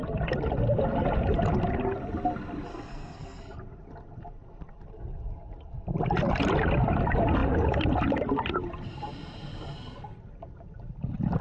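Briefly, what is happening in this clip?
Scuba regulator breathing heard underwater.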